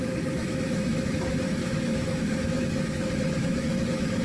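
Workshop machinery running steadily: a low drone with a constant hum through it and no hammer blows.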